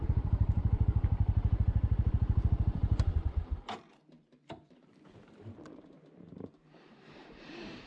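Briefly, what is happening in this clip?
Bajaj Boxer motorcycle's single-cylinder four-stroke engine running steadily with fast, even firing pulses.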